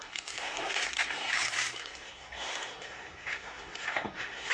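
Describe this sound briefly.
Boxer dog mouthing and chewing a plush toy: a run of irregular rustling, crinkly noises.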